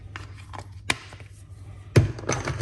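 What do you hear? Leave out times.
Measuring spoon and spice jars handled while ground spices go into a bowl of flour: a few sharp taps and clicks.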